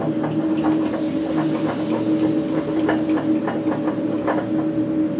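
Laboratory fume hood blower running with a steady, droning hum, with irregular small clicks over it.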